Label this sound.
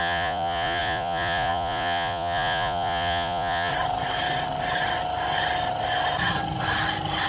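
metal scraping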